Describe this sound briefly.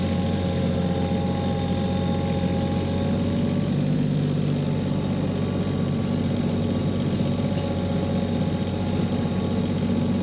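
Kioti CK4010 compact tractor's diesel engine running steadily under a working load, with a steady high whine above it that shifts slightly in pitch a few times as the tractor drags snow with its front bucket.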